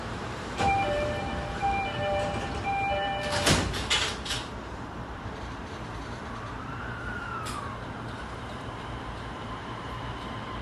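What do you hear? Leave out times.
E233-3000 series EMU heard from inside a motor car: a door chime plays in short repeated tones.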